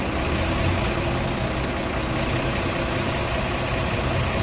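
Heavy engine idling in stopped city traffic: a steady low rumble.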